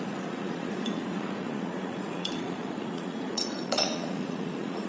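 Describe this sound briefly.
Glass dropper clinking against the rim of a glass test tube as dilute hydrochloric acid is dripped in: a series of light, irregular clinks over a steady low room hiss.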